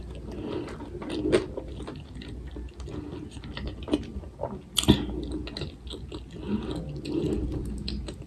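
A person chewing a mouthful of fried flounder sandwich close to the microphone, with wet smacks and small mouth clicks and a sharp click about five seconds in. Near the end the sandwich goes back to the mouth for another bite.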